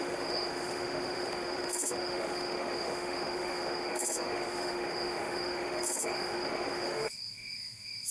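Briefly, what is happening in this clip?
Insects chirping in a continuous fast high trill.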